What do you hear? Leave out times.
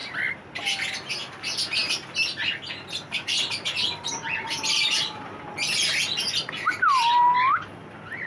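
Cockatiels calling.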